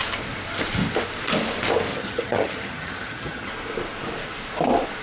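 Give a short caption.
Cellophane shrink wrap being slit and peeled off a trading-card box, crinkling and crackling in short bursts, with light clicks and taps as the box is handled.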